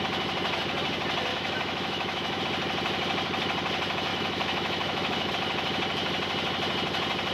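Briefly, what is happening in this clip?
Sawmill band saw machinery running steadily, belt-driven, with a rapid even pulsing and a steady whine.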